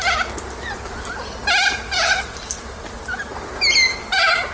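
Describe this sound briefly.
White cockatoos calling from a tree.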